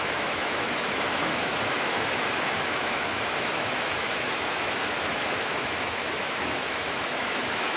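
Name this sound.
rain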